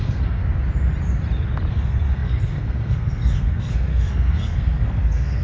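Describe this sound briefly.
A flock of monk parakeets giving many short, high chirps and calls, with a couple of sharper calls standing out, over a steady low rumble.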